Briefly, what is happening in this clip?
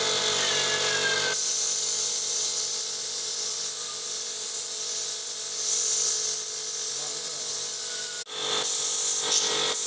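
Gravity-feed paint spray gun hissing as it sprays paint onto sheet metal, over a steady motor hum; the hiss swells louder for a couple of stretches.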